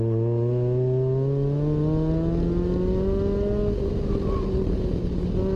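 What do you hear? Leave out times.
Mazda MX-5 Miata's four-cylinder engine revving up and down through an autocross run. Its pitch climbs under acceleration and drops each time the driver lifts.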